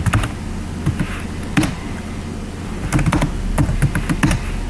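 Typing on a computer keyboard: a few separate key clicks at an uneven pace, over a steady low hum.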